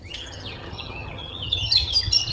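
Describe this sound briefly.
Dawn chorus.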